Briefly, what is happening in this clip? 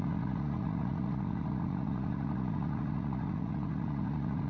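McLaren 570GT's twin-turbo V8 idling steadily after a cold start.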